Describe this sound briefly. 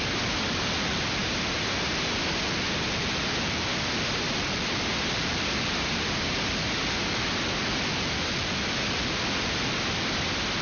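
Steady, loud rush of wind over a camera mounted on the wing of a light aircraft in flight, with no engine tone standing out.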